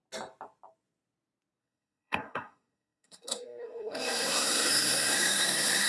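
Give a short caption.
KitchenAid stand mixer with a wire whisk whipping egg whites for meringue.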